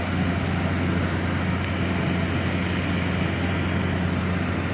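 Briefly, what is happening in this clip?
Steady outdoor background noise: a constant low rumble and hum under an even hiss, with no distinct events.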